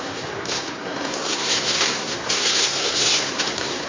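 Plastic rustling and scraping as a tall clear plastic cylinder is handled, in quick irregular scratchy strokes that start about a second in.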